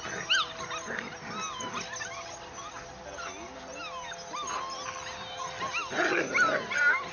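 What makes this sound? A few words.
puppy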